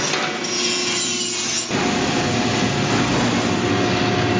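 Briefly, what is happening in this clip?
Metalworking shop machinery running.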